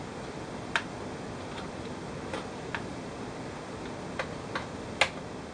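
Irregular sharp clicks of small screws and a small screwdriver tapping against the plastic and metal of an HP G60 laptop's chassis during reassembly, about eight in all, the loudest near the end, over a steady hiss.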